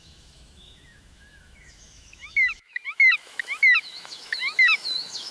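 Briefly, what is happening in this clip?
A small bird calling.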